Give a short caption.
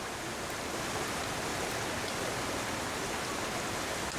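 Steady hiss of rain falling, with a couple of light clicks from metal tongs.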